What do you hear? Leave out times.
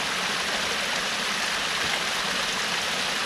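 Drainage-ditch water rushing steadily through a culvert as a beaver-dam clog starts to break loose, the flow growing slightly louder over the stretch. A few sharp ticks stand out.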